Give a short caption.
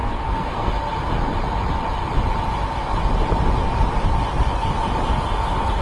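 Wind rumbling on the microphone and tyre and road noise from a road bike being ridden, with a thin steady high tone underneath.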